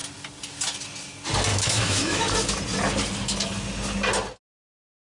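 Steady low hum of an elevator car, then about a second and a half in a much louder rumble with clicks and clatter as the elevator doors slide open. It cuts off suddenly near the end.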